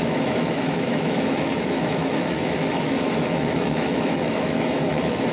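Campingaz gas-cartridge blowtorch burning with a steady rushing hiss of its flame, held on a knife blade to heat it.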